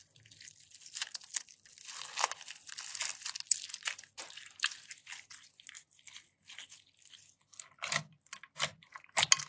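Crinkly crunching as a clear plastic piping bag packed with small flat confetti pieces is squeezed in the hands: a dense run of short crackles. It opens with one sharp click, and softer, squishier pulses come in near the end as slime full of confetti is handled.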